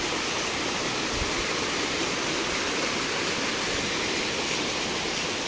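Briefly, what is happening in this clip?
Small waterfall cascading over rocks into a mountain stream.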